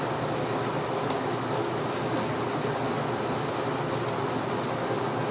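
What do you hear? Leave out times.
Steady hum and hiss of background room noise, unchanging throughout.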